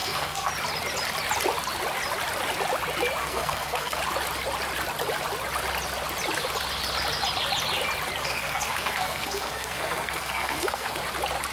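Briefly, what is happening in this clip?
Copic marker nib scratching across paper in many short shading strokes, making a continuous dry scratchy hiss.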